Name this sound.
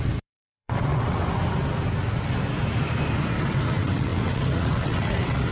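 background noise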